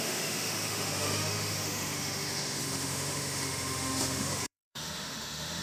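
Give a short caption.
Heavy diesel engines running: a JCB 3DX backhoe loader and a loaded tipper lorry, the engine note stepping up and down as they work and pull away.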